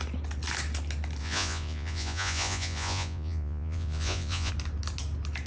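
Plastic snack-bar wrapper crinkling and tearing in quick, irregular crackles as it is worked open by hand and with the teeth.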